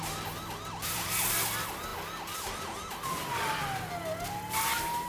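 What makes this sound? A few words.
police siren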